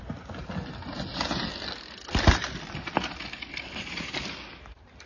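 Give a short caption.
Downhill mountain bike rolling over a forest dirt trail, its tyres crunching louder as it comes close and passes.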